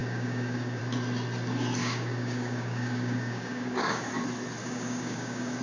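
Room tone with a steady electrical hum and a faint, regularly pulsing tone, broken by a single sharp knock about four seconds in; the sound cuts off abruptly near the end.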